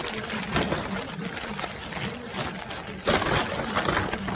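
Brown paper bag rustling and crinkling as a cat moves around inside it and climbs out, the loudest crinkle about three and a half seconds in.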